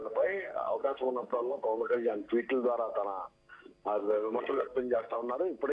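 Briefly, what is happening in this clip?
Speech only: a man talking over a telephone line, the sound narrow and thin.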